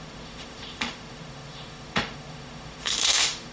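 Tarot cards being handled on a table: three light clicks as cards are set down or flicked, then a brief rustle of cards near the end.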